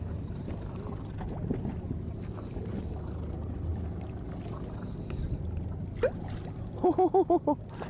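Steady low rumble of a small boat riding on the sea, with water and wind noise. About six and a half seconds in comes a quick run of five short pitched pulses, preceded by a brief rising tone.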